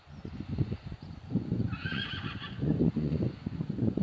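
A harnessed pony whinnying once, briefly, about halfway through, over a continuous low rumble.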